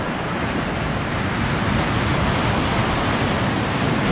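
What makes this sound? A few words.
surf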